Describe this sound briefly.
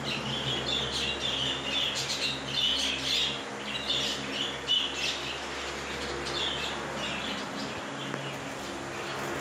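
A roomful of budgerigars chirping and chattering without pause, many calls overlapping, over a steady low hum.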